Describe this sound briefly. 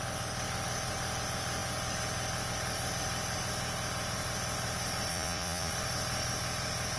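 Compressor nebulizer running steadily, a continuous motor hum with an even hiss of air, while it drives medication mist into a nebulizer cup for a cat's aerosol treatment.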